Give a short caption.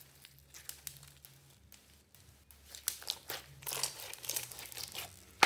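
Pink slime with beads and glitter mixed in, squished and pressed by hand.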